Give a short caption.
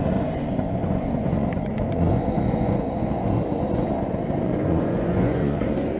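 Lambretta scooter's two-stroke single-cylinder engine running under way, with wind rushing over the microphone.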